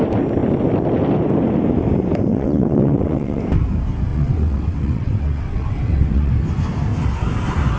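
Wind buffeting the camera microphone outdoors, a dense low rumble with no clear pitch. The sound changes abruptly about three seconds in, where the shot changes.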